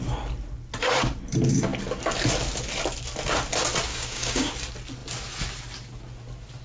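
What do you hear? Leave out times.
Clear plastic shrink wrap being torn off a cardboard trading-card hobby box and crumpled by hand: a run of irregular ripping and crinkling.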